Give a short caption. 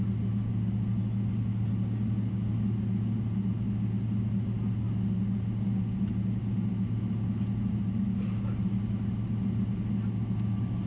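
Cabin noise of a Boeing 777-300ER: its GE90-115B engines and the airflow making a steady low drone.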